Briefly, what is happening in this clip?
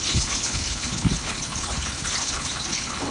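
Chips frying in hot oil in a frying pan: a steady sizzle, with a few sharp clicks of metal tongs against the pan.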